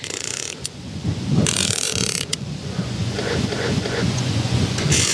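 Plastic head of a Rain Bird 5000 rotor sprinkler being turned by hand, with a screwdriver in its arc-adjustment slot: faint rubbing and scattered small plastic clicks as the right stop is set, with a sharper click about half a second in.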